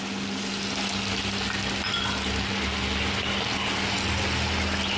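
Onion masala sizzling in an earthenware chatti on the stove, with a few light clicks of a steel spoon against the pot.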